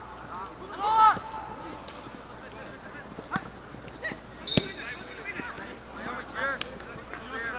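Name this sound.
football match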